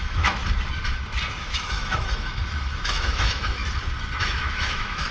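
Freight train wagons, boxcars and then tank cars, rolling past on the rails: a steady low rumble with repeated clicks of the wheels crossing rail joints.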